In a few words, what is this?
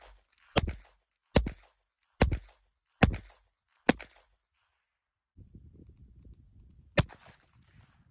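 revolver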